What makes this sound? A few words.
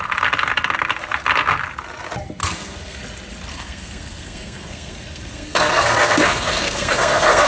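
water tap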